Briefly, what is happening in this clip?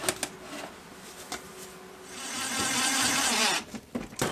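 Metal ductwork and flexible aluminium duct being handled and fitted, with many light clanks and knocks over a steady hum.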